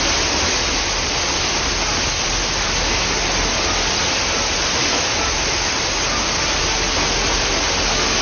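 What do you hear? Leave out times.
Steady rushing noise from a moving boat on open water: wind on the microphone and water rushing past the hull, with a low rumble underneath.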